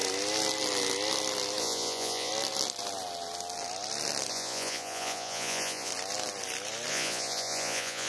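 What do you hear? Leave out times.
Alpina Star 55DP two-stroke petrol brushcutter running at high revs, its pitch wavering up and down as the 3 mm square nylon line cuts through thick grass, with a steady high hiss.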